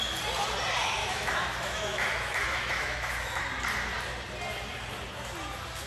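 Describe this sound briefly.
Table tennis balls clicking off paddles and tables during rallies, scattered sharp ticks, with indistinct voices in the hall behind.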